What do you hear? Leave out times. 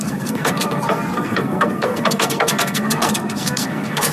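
Hand sanding of body filler on a steel car bonnet with a sanding block: many short, scratchy strokes over a steady low hum.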